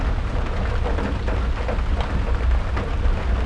Malvern Wells, Worcestershire, UK - Rain
Early on the morning of the longest day it rained after a long dry spell.
MixPre 6 II with 2 x Sennheiser MKH 8020s.